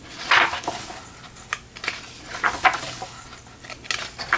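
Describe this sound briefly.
Pages of a glossy photo book being turned by hand.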